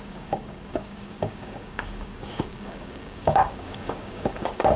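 Hands working the tight-fitting lid of a cardboard iPhone box loose: scattered small taps and scrapes on the cardboard, with two louder knocks about three and a half seconds in and near the end.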